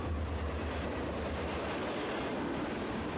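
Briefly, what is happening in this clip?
Freight train passing close below.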